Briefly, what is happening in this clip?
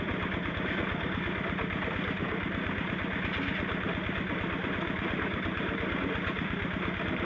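A small engine running steadily at an even speed, with a fast regular beat and a constant low hum.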